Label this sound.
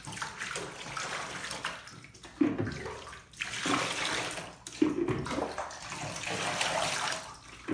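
bathwater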